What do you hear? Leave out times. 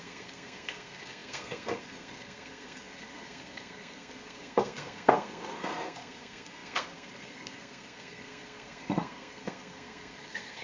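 Mutton stock (yakhni) being poured into a large aluminium cooking pot of meat gravy, with liquid splashing and a few sharp knocks of cookware.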